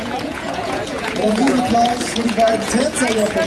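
People talking nearby, several voices overlapping in conversation.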